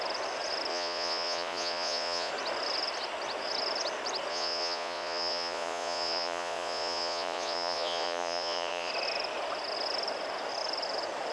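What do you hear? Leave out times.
River water flowing steadily.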